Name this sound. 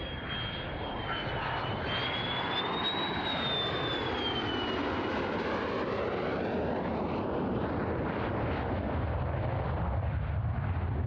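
jet engine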